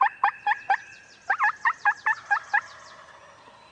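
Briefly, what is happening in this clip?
Wild turkey calling.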